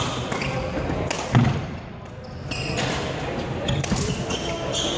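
Badminton doubles rally on a wooden sports hall floor: rackets hitting the shuttlecock, shoes squeaking and feet thudding as players move, with the loudest sharp hit about one and a half seconds in.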